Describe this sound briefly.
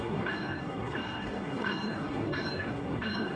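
Amtrak California bilevel passenger cars rolling past slowly with a steady rumble and wheel clatter.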